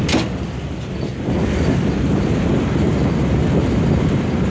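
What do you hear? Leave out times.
Steady low rumble of wind and a boat's engine while the boat crosses choppy water.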